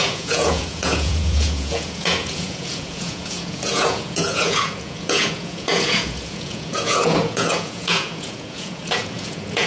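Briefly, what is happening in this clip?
Perforated metal spatula stirring and scraping pieces of chicken fry around a frying pan, with irregular clinks and scrapes against the pan over a steady sizzle of the frying masala. This is the final mix that works in the freshly added coriander powder.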